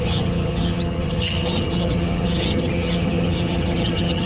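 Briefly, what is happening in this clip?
Scattered short bird calls and chirps over a steady low hum and a low rumble.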